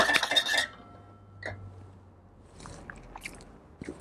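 Metal bar spoon stirring orange juice and maple syrup in a stainless steel shaker tin: rapid clinking against the tin with a ringing tone, stopping about a second in. One more clink follows shortly after, then a few faint small clicks.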